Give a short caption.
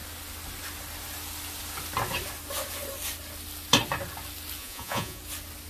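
Bamboo shoots, seafood and vegetables sizzling gently in an oiled frying pan, with a dozen or so separate knocks and clatters of utensils and dishes.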